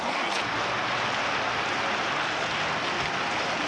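Steady rushing outdoor noise with no clear pitch, level throughout.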